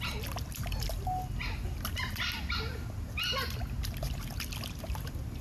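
Schnauzer puppy splashing about in a plastic tub of water: irregular splashes and sloshing, loudest about two and three seconds in.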